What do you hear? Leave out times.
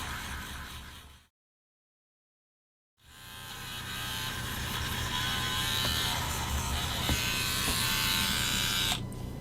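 A battery electric toothbrush buzzes steadily as it scrubs softened paint and stripper off a plastic miniature under water.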